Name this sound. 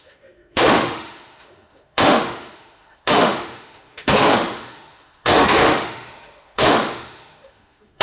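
pistol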